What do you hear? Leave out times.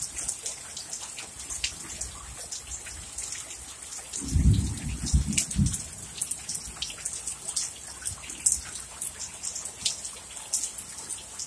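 Heavy rain pouring down.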